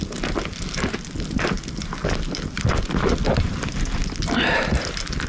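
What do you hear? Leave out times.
Grouse meat frying in butter in a cast-iron skillet over a campfire. A quieter crackle with a few knocks first.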